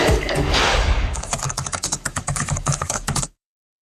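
Computer keyboard typing: rapid, irregular keystrokes for about two seconds that stop abruptly, as text is typed into a search bar. A little rustling comes first.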